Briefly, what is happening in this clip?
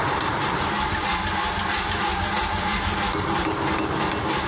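Power hammer striking a glowing steel billet held in tongs on its die: a rapid, even run of blows that carries on without a break.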